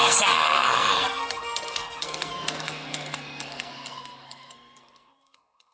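A country band's closing chord dies away in the first second while a police siren effect wails up and down, fading out by about five seconds in.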